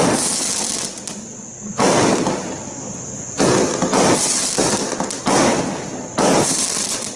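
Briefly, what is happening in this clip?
Benwell 'Thundering Coconuts' 13-shot firework cake firing.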